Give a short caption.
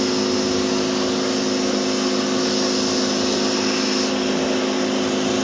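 Pressure washer running steadily, its motor giving a constant hum under the hiss of the water jet spraying the van's bodywork.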